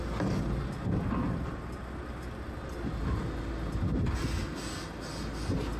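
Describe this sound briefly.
Komatsu PC210 hydraulic excavator's diesel engine running as it crawls onto a lowboy trailer deck, its steel tracks clanking.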